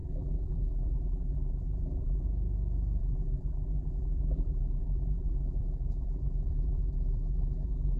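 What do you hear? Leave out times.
Rear-loader garbage truck's engine running steadily at a standstill, a continuous low hum.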